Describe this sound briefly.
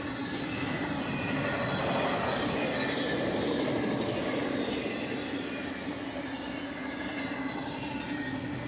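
Intermodal freight cars of a fast-moving BNSF Z train rolling past: a steady rumble and clatter of steel wheels on the rails.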